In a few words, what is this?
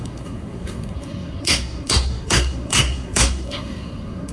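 hammer and chisel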